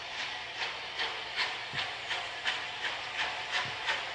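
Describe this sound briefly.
Bulleid Light Pacific steam locomotive approaching under steam, its exhaust beats over a steady hiss growing steadily louder and a little quicker.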